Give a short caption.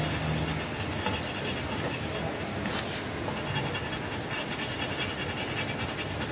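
Red coloured pencil scratching steadily on paper in rapid shading strokes as an area is filled in. A few brief sharp ticks stand out.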